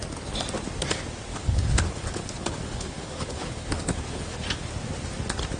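Typing on a laptop keyboard: faint, irregular key clicks as a shell command is entered, with a low thud about two seconds in.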